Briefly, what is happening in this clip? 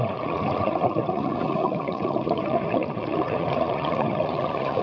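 Underwater sound picked up by a diving camera: continuous bubbling and gurgling from scuba divers' regulators as they breathe out, with a few short low hums now and then.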